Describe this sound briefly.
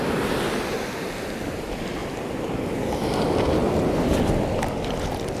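Surf breaking and washing onto a stony beach, swelling in two surges, with wind buffeting the microphone.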